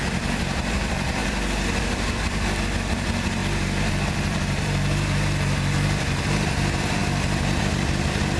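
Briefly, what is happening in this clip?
2005 Honda CBR600RR's 599 cc inline-four engine idling steadily, with no revs.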